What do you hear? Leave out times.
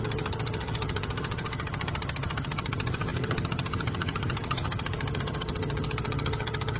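Fishing boat's inboard engine running steadily with the boat under way.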